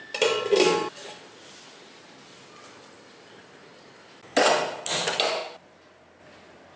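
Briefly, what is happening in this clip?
Metal spoon scraping and clinking against a steel bowl while green masala paste is mixed into chicken pieces, in two bursts.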